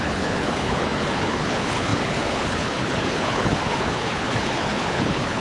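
Sea waves breaking and washing over a rocky shore: a steady, even rush of surf with no separate crashes standing out.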